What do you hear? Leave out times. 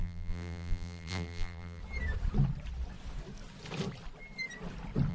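Paddle strokes in lake water.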